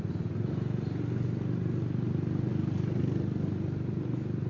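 Small motorcycle engine running steadily under way, with a fast pulsing rumble that rises a little in the middle and eases toward the end.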